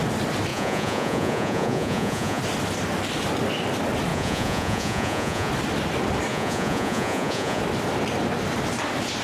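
Heavy tropical rain falling steadily on a metal sheet roof, with runoff pouring off the roof edge, making a dense, unbroken roar.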